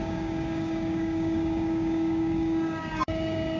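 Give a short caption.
Hydraulic press running with a steady, pitched motor-and-pump whine.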